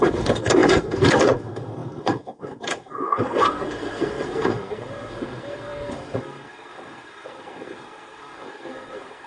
Sound effects > Objects / House appliances
COMAv-Samsung Galaxy Smartphone VHS Tape Inserted to VCR, Start, Run, Stop, Eject, Insert Nicholas Judy TDC
A VHS tape being inserted into a VCR, starting, running, stopping, ejecting and inserting.
eject, insert, Phone-recording, run, start, stop, tape, vcr, vhs